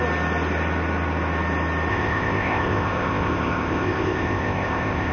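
A large engine or machine running steadily at one speed: a deep, constant hum with a few steady tones and an even hiss over it.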